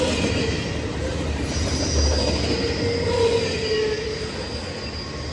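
Norfolk Southern freight train rolling past: a steady heavy rumble of wheels on rail, with thin, high wheel squeal joining in about halfway.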